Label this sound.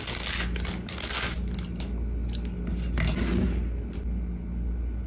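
plastic packaging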